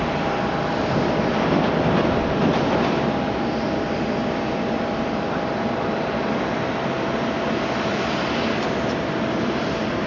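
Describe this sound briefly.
Boeing 777-300ER's GE90 jet engines running at taxi power: a steady rush with a faint, even whine.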